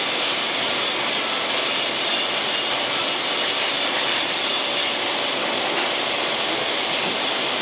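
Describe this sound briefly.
Compressed-air spray gun and paint-line machinery running: a steady loud hiss with a faint steady hum underneath.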